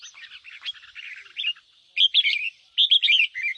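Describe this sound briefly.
Red-whiskered bulbul giving a long, rapid string of harsh, chattering 'ché' notes. These are the agitated, scolding calls bird-keepers play to rouse other bulbuls to fight and sing. A few brief crackling clicks cut in between the notes.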